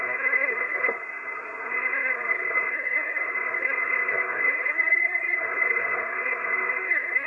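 Hiss and static from an Icom HF transceiver receiving single-sideband on 6516 kHz, with a steady high-pitched whistle. About half a second in there is a click, and the noise drops briefly.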